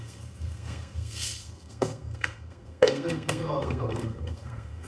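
Sugar poured into a steel pot of simmering kheer, with a brief hiss, then two sharp metallic clinks about a second apart as the pot is handled and stirred.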